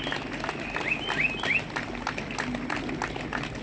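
Applause from a small crowd: scattered, irregular hand claps.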